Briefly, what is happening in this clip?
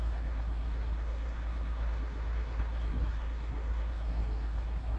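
Car driving on city roads: a steady low rumble of road and engine noise.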